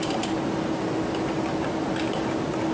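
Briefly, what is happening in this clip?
Computer keyboard being typed in short, irregular bursts of key clicks with pauses between, as a short command is typed, partly deleted and retyped. A faint steady hum lies underneath.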